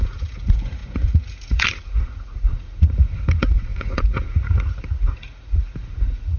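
Muffled low thuds of footsteps and body movement knocking through a head-mounted camera's waterproof case as the wearer walks, with scattered light clicks of gear and one sharper click about two seconds in.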